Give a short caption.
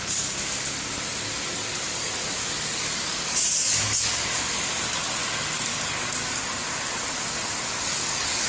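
Heavy rain hissing steadily on wet pavement.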